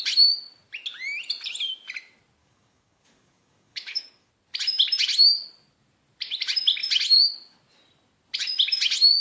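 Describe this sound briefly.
European goldfinch singing.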